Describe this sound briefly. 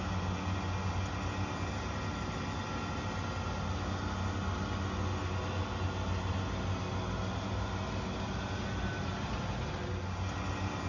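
McQuay rooftop air-conditioning unit running steadily with a low, even machine hum and a faint high-pitched whine above it. The unit has just been switched back on from pump-down, so its compressors are running again.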